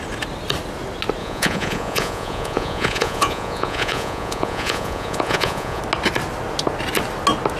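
Knife carving a point on the end of a wooden stick: a run of short, sharp cutting strokes, two or three a second at an uneven pace, each one shaving wood from the tip.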